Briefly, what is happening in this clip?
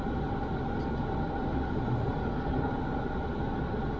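Steady low rumble of idling traffic heard from inside a car stopped in a queue, with a faint steady hum.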